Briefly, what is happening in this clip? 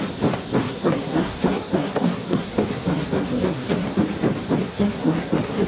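BR Standard Class 4 2-6-4T steam locomotive 80080 working hard, its two cylinders giving a steady rhythm of exhaust beats at the chimney.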